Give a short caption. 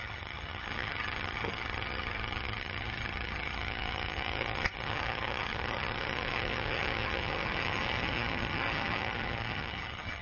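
Racing kart engine heard from on board, its pitch rising and falling as the kart accelerates and slows through corners and straights, over a heavy rumble of wind on the microphone. A few sharp knocks come through during the lap.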